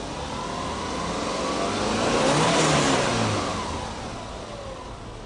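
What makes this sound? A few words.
passing car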